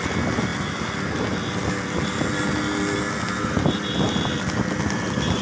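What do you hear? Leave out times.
Motorcycle engines running steadily at speed, with wind noise on the microphone.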